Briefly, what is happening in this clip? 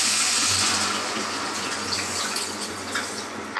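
Water poured from a plastic bottle into a hot nonstick frying pan.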